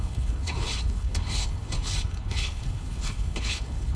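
A metal ladle scraping and stirring a crumbled egg mixture in a large wok, with frying sizzle underneath. The scrapes come irregularly, roughly two a second.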